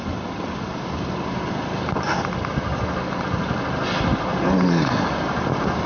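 Volkswagen Golf rear passenger door being opened: a sharp click of the latch releasing about two seconds in, then a louder stretch with a short falling creak and rustle as the door swings out, and a lighter click near the end. A steady low hum runs underneath.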